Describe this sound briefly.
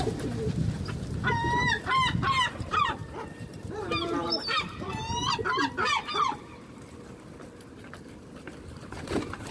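Herring gulls calling.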